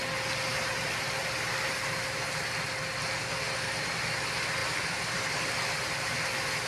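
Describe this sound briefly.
Ship's engine droning steadily with a faint held hum, over the rush of water churning in the wake.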